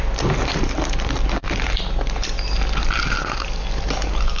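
Close-miked crunching and crackling of a crispy deep-fried, batter-coated chicken leg being bitten and chewed, with many quick crackles. The sound drops out for an instant about a third of the way in.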